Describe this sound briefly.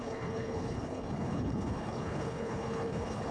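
Heavy diesel construction machinery running steadily.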